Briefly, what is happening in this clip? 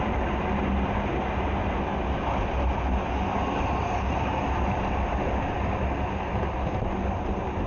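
Model railway diesel locomotive and a long rake of goods vans running past on the track, a steady rumble.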